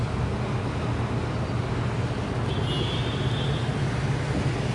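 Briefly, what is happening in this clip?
Heavy rain falling steadily, an even hiss, with a low steady hum underneath.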